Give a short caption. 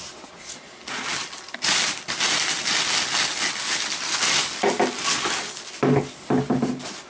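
Padded paper mailer envelope crinkling and rustling as it is torn open by hand and a plastic-wrapped item is pulled out, in irregular loud crackles.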